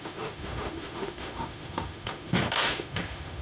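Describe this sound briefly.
A cardboard box being taped shut: packing tape pulled off a handheld dispenser in repeated short rips, irregularly spaced, with knocks and rubs of cardboard and tools on a wooden table between them.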